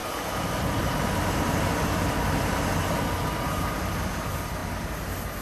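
Engine of a GMC C6500 TopKick medium-duty truck idling: a steady low rumble with a hum. It grows louder about half a second in, stays strong through the middle, and eases off near the end.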